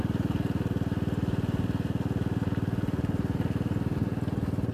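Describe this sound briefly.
Small motorcycle engine running steadily while riding, with wind on the microphone.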